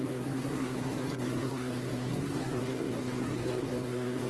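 Centurion wakeboat's engine running steadily at speed, a constant drone under the rush of water and wind.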